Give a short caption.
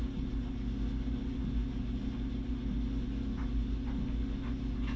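Steady low machine hum made of several even tones, with a few faint small clicks scattered through it.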